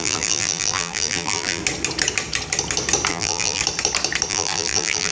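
A fork whisking raw eggs in a small bowl, its tines clicking rapidly and evenly against the bowl.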